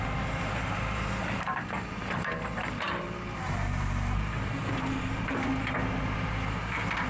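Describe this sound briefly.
Backhoe loader's diesel engine running steadily under load as the backhoe digs a trench.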